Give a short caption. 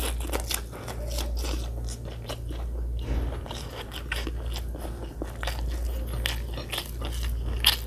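Close-miked chewing and mouth sounds of a person eating egg biryani, with many small wet clicks and crunches, and fingers working rice on a glass plate. A steady low hum runs underneath.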